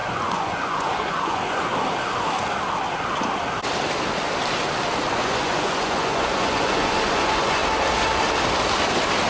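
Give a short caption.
An emergency-vehicle siren sweeping up and down over and over, over a steady rush of water and street noise on a flooded city street.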